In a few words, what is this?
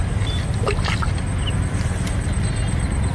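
fish splash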